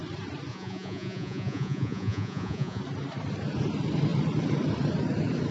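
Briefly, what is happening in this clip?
A small engine running steadily with a steady hum.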